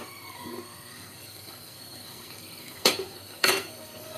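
Two sharp knocks of a spoon against an aluminium cooking pot, about three seconds in and again half a second later, over the low steady bubbling of a tomato gravy simmering down.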